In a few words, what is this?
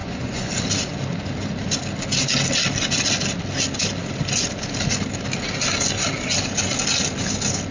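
hamster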